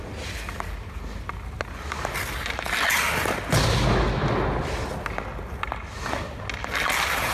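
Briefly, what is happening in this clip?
Ice skates scraping and carving on rink ice in repeated swells.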